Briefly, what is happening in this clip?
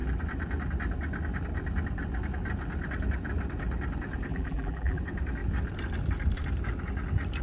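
Small fishing boat's outboard motor running steadily at trolling speed, a low rumble with a fast even pulse.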